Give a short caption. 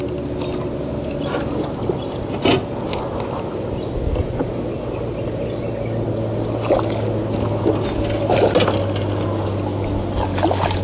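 Insects droning steadily at a high, even pitch, with scattered sharp knocks and clatters from gear being handled in a wooden boat.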